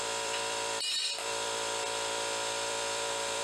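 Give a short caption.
Air compressor running with a steady hum.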